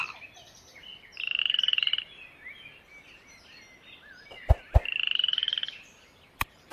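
Green tree frog calling twice, each call a fast series of pulses lasting under a second, with faint chirping calls in between. A few sharp clicks sound near the end.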